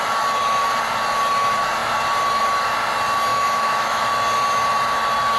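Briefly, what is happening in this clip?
Heat gun blowing steadily with a steady high whine, blowing hot air to swirl alcohol ink through wet epoxy on a tumbler.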